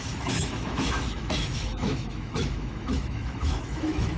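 Empty container flat wagons of a freight train rolling slowly past over a steady rumble. Their wheels clack over the rail at an even rhythm of about two clacks a second.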